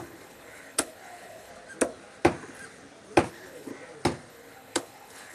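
Long fish-cutting cleaver chopping through Malabar trevally and striking the wooden chopping block: about eight sharp chops at an uneven pace.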